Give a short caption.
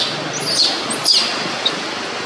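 Baby long-tailed macaque squeaking, more than a dozen short, sharp, high-pitched squeaks at uneven intervals, some in quick clusters.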